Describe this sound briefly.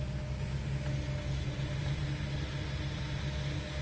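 New Holland FR9090 forage harvester, rated 825 hp, running steadily under load while chopping maize: a constant deep engine drone.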